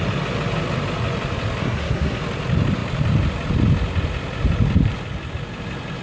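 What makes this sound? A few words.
diesel engine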